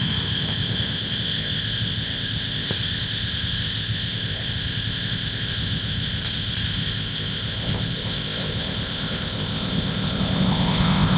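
Steady background noise: an even high-pitched hiss over a low engine hum that grows louder near the end, with a few faint clicks.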